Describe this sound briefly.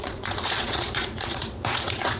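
Foil wrapper of a football trading card pack being torn open and crinkled by hand, with the cards rustling as they are pulled out.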